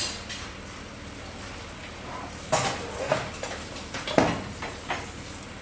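Dishes and utensils clinking and knocking as they are handled at a kitchen sink: a handful of separate sharp knocks over a steady low hiss.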